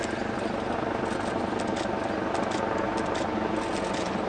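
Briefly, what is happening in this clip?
Steady drone of a helicopter overhead, mixed with the exhaust beats of steam locomotive C56 160 working hard, growing louder as the locomotive approaches.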